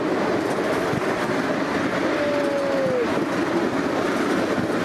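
Miniature railway train running along the track: a steady rumble and rattle of wheels on the rails. About two and a half seconds in there is a brief squeal that falls in pitch.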